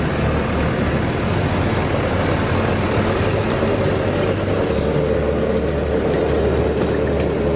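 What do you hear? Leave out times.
New Holland T5 tractor's diesel engine running loud and steady as the tractor drives close past and away.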